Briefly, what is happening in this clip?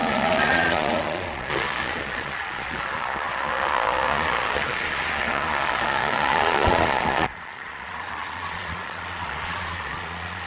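Highway traffic: diesel semi-trucks and cars passing one after another, tyre and engine noise swelling and fading.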